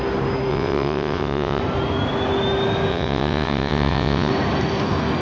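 Electric city bus pulling away, its drive motor whining in a pitch that rises steadily as it gathers speed, over a steady hum and tyre and road noise.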